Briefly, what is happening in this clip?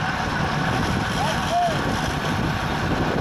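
Steady wind rush on the microphone and the hum of tyres on asphalt from a road bike ridden in a group at about 22 mph.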